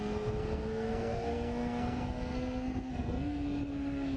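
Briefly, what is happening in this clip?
Sport motorcycle engine, heard from onboard, running hard around a race track over heavy wind rush.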